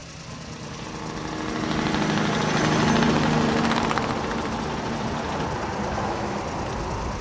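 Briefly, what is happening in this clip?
A motor runs with a steady low hum under a rushing noise.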